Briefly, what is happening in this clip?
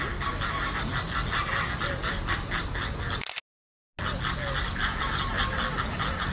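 A flock of Chilean flamingos calling together: a continuous chatter of rapid, overlapping honks from many birds.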